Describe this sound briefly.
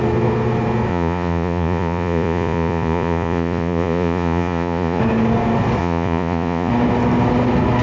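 A 415-series electric train running, heard from inside its motor car: the whine of its MT54 traction motors and gears over steady rail and running noise.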